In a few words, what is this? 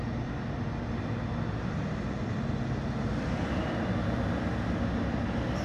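crane engine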